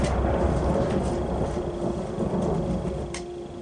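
Low rumbling drone from a TV drama's soundtrack, slowly fading, with a faint steady hum coming in about halfway and a few soft ticks.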